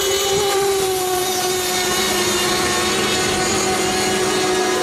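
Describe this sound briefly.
Several FSR-O 7.5 cc two-stroke model racing boat engines running at high revs together. Their steady, high-pitched whines sit at slightly different pitches and rise and dip a little as the boats round the course.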